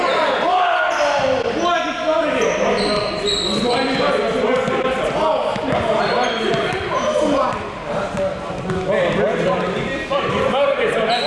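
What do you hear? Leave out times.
Live sound of a pickup basketball game on a hardwood gym floor: the ball bouncing as it is dribbled, short high squeaks of sneakers on the court, and players' voices calling out indistinctly.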